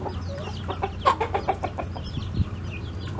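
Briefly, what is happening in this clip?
Domestic chickens clucking.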